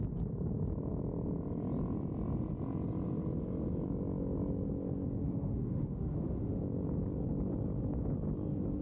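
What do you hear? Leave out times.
Motorcycle riding along at a steady speed: an even engine note that holds level over a low rumble.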